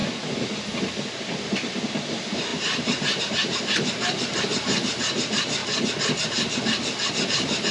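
Stainless whisk stirred vigorously through thick cooking strawberry rhubarb jam in a large pot, scraping the pot in a quick even rhythm of about five strokes a second from about two and a half seconds in.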